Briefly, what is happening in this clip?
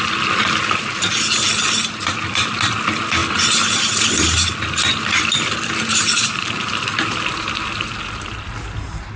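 Thick sauce bubbling and sizzling in a pot, a steady crackling hiss.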